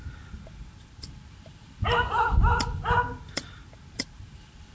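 A dog barks three times in quick succession about two seconds in, the loudest sound here. Around it come a few sharp clicks as a carving knife cuts chips from the wooden board's edge.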